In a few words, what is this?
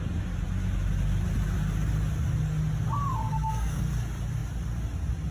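zebra dove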